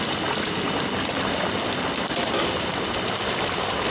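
Rice and chicken pulao boiling in its cooking water in an aluminium pot: a steady bubbling crackle as the water boils down into the rice before the pot goes on dum. A few light clicks, about two seconds in, from the slotted steel skimmer being moved in the pot.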